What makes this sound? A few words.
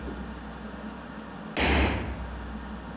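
sledgehammer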